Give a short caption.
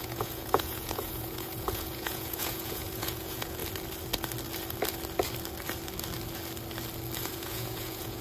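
Shredded beef sizzling in a stainless steel frying pan as its water cooks off, with a wooden spatula scraping and clicking against the pan as it is stirred. A steady hum sits underneath.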